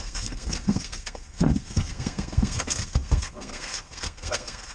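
Cardboard shipping box being opened: a knife slitting the packing tape along the seam, then the flaps pulled open, with rustling and irregular cardboard knocks. The loudest knock comes about one and a half seconds in.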